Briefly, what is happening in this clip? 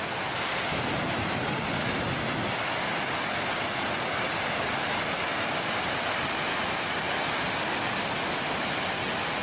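Waterfall: a steady, even rush of falling water.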